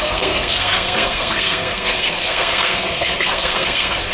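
Oil sizzling steadily in a frying pan as pieces of boiled fish fry, with a few faint ticks.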